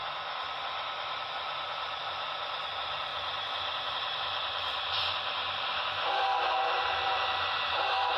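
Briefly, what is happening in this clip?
Model diesel locomotive's onboard sound running a tinny, hissy engine sound with a faint low rumble.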